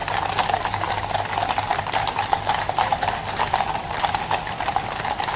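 Hooves of a column of Household Cavalry horses walking on a paved road: a dense, irregular, overlapping clip-clop of many hoofbeats.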